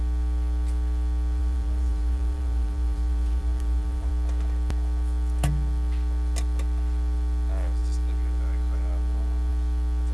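Steady electrical mains hum in the church sound system's feed, with a few faint clicks and a brief low thump a little before halfway.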